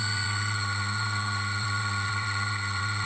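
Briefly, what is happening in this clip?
Motors and propellers of the Ugly Eye RC aircraft, recorded from its onboard camera: a loud, steady whine made of several held pitches over a constant low hum, with a rush of air noise.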